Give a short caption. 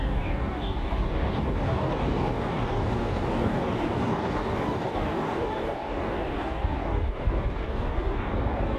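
A four-cylinder GWR Castle Class 4-6-0 steam locomotive hauling a train of carriages through a station at speed, its wheels clattering on the track.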